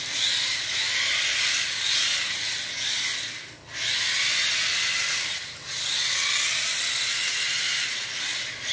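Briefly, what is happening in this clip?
HSP 1:10 4WD brushed electric drift car driving and sliding on a tile floor: the brushed motor and drivetrain whir with a hiss of tyres on the tile, surging and easing with the throttle and dropping out briefly a few times.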